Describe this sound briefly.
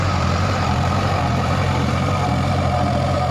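Tractor diesel engine running steadily under load while pulling a rotary tiller through dry soil.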